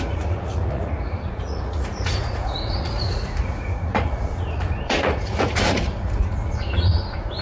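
A handful of sharp knocks and clacks as coaxial cables are pulled and handled against a metal antenna mast and railing, the loudest about four and a half seconds in. Birds chirp in the background over a low steady rumble.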